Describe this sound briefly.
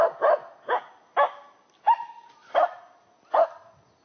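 Finnish Spitz barking at a squirrel up a tree: about fifteen short, sharp barks, singly or in quick pairs.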